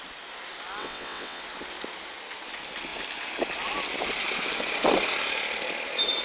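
An auto-rickshaw driving past close by, its engine and road noise building up and loudest a little past the middle.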